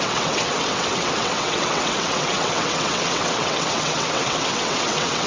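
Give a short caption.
Steady rain falling, an even, unchanging wash of many drops.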